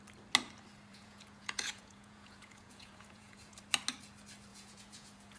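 A metal spoon clinking against the side of a bowl several times while stirring a wet marinade, the sharpest clink about half a second in, over a steady low hum.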